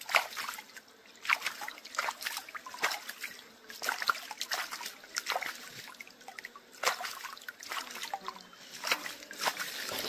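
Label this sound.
water splashing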